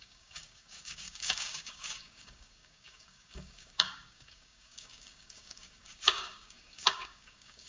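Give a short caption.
Papery onion skins being peeled and torn off by hand.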